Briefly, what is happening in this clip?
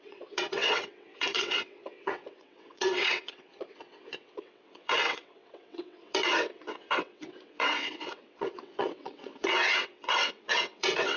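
Metal tongs scraping and clinking against a cast iron frying pan and a plate as cooked prawns are lifted out.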